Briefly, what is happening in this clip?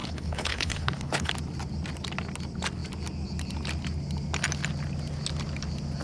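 Footsteps on a beach of loose, flat shale stones: irregular short crunches as the slabs shift and knock together under each step.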